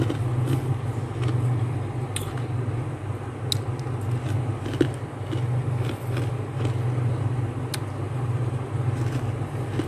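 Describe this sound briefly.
Fingers pressing and scratching into soft, flaky freezer frost: a continuous crisp crackling crunch with scattered sharper clicks. A steady low hum runs underneath.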